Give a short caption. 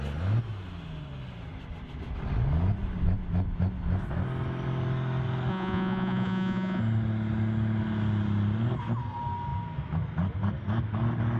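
Ford 8700 tractor's six-cylinder diesel running flat out while pulling a sled.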